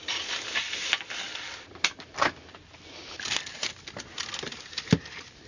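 Parchment paper crinkling and rustling as a dough log on it is lifted and slid onto a refrigerator shelf, with a few short clicks and knocks of handling.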